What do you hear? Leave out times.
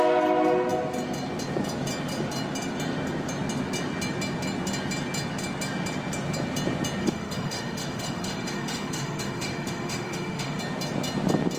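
CN diesel locomotive 5283 sounding its air horn as it crosses: three blasts.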